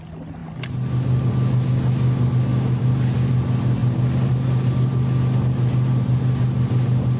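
Motorboat engine humming steadily with water noise; about half a second in it cuts to the boat under way, a louder, lower steady engine drone over rushing water, fading out near the end.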